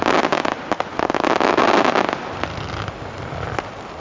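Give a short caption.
Fireworks bursting in rapid crackling volleys, three dense clusters with a few single sharp cracks between them.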